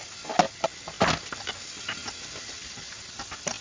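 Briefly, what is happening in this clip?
Day-old rice and egg sizzling in a frying pan, stirred with a wooden spatula that knocks and scrapes against the pan at irregular moments.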